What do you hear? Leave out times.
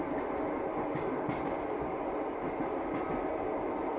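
Moving passenger train heard from inside the carriage: a steady rumble of wheels on rails, with irregular clicks and knocks from the wheels and track.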